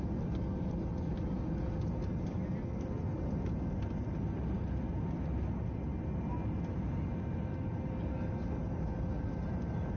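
Jet engines of an Airbus A320-family airliner at takeoff thrust, heard inside the cabin by the wing: a loud, steady rumble with a few faint whining tones held over it, as the aircraft lifts off and climbs.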